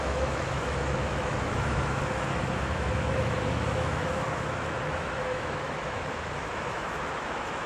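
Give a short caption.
Steady city street traffic noise.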